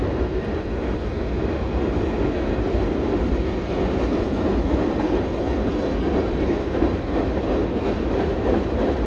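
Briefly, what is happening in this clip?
Freight train cars, covered hoppers and boxcars, rolling across a steel railroad trestle in a steady, unbroken rumble.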